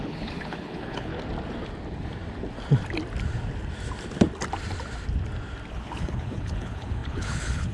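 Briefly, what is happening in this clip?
Wind on the microphone and water sloshing around a fishing kayak.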